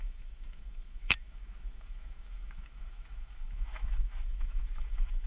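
Mountain bike riding down dirt singletrack, heard from a helmet-mounted camera: a steady low wind rumble on the microphone over tyre noise and small rattles of the bike on the dry, leaf-strewn trail, with one sharp knock a little over a second in.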